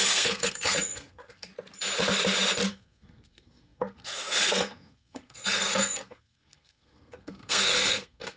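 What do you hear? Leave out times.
Hands working cables into plastic clips on an electric unicycle's shell.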